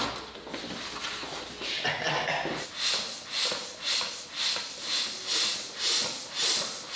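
Rhythmic puffs of rushing air, a little more than one and a half a second, starting about three seconds in, as a large number balloon is inflated.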